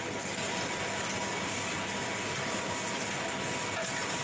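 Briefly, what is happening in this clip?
Wood pellet mill running: a steady mechanical drone with a few steady hum tones, and scattered sharp ticks now and then.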